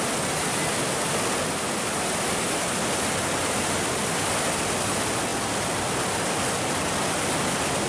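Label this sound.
river rapids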